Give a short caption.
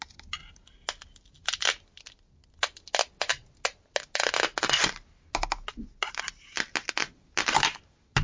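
Hook-and-loop (Velcro) tearing apart again and again as a knife cuts plastic toy fruits and vegetables free of a Velcro disc.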